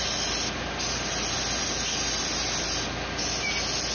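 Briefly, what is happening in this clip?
Airbrush spraying red oxide primer.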